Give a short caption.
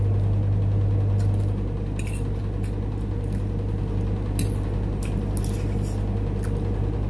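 A fork and fingers on a plate of food, making scattered light clinks and scrapes.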